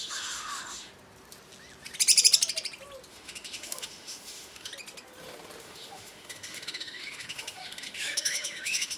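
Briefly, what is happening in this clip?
A group of budgerigars chirping and warbling in a cage.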